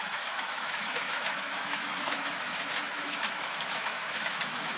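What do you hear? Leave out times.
HO scale model freight train running on the track: a steady whir of the locomotive motors and rolling cars.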